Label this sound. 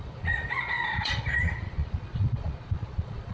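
rooster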